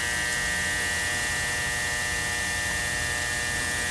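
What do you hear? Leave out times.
Steady electrical mains hum.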